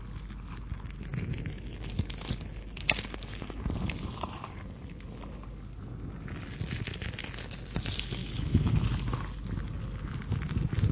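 Stress balls filled with gel water beads squeezed and kneaded by hand, giving irregular squishing and crackling, with one sharp click about three seconds in.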